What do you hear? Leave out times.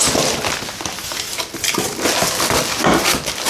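Cardboard box being opened by hand.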